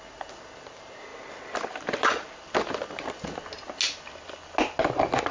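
Handling noise from a handheld camera filming at close range: scattered rustles, clicks and knocks, starting about one and a half seconds in and crowding together near the end.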